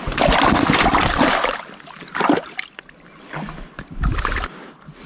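Lake water splashing and sloshing around an inflatable float tube in a few irregular bursts, the longest and loudest about half a second in, then shorter ones.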